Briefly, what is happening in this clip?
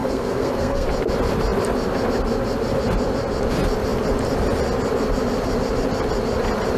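Steady hum of many honeybees buzzing around an open hive.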